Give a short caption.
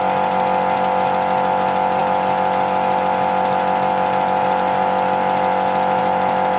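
Polly Trojan 5-inch gauge model locomotive running fast on compressed air, its wheels and motion spinning freely on a stand. It makes a steady, even mechanical running sound with a constant hum.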